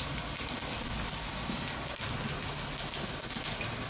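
Fire in the central fire bowl of a steel fire plate crackling, with irregular sharp pops over a soft steady hiss and one louder pop about two seconds in. Potato pieces sizzle faintly on the hot steel plate.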